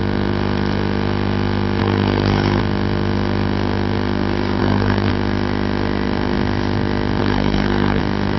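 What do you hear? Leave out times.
Steady engine drone and hum heard from inside a moving car, holding an even pitch.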